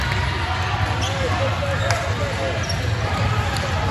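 Sports-hall ambience between volleyball rallies: sneakers squeaking on the court and a few sharp knocks, over a steady low hum and background chatter.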